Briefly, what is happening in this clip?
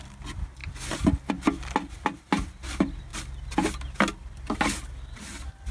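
Metal hive tool scraping propolis off the wooden beehive box where the frames rest, in irregular short scrapes and knocks.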